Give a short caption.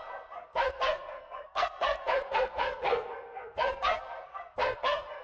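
Dogs barking.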